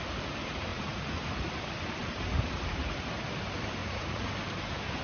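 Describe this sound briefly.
Small waterfall cascading over rocks: a steady rush of falling, splashing water.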